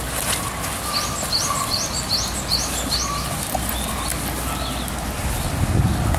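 A bird singing in the background: a quick run of about eight high chirps. Near the end, wind rumbles on the microphone.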